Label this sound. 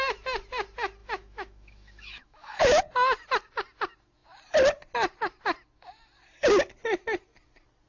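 laughter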